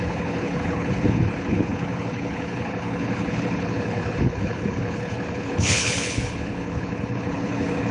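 City bus engine idling with a steady hum. About five and a half seconds in, a short sharp hiss of its air brakes releasing.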